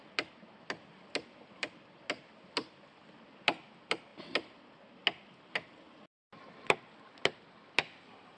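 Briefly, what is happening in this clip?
Work Tuff Gear Campo camp knife chopping into a hard birch branch.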